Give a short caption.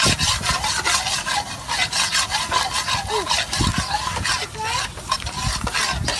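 Metal spatula scraping and stirring chopped garlic around an aluminium wok on a gas stove.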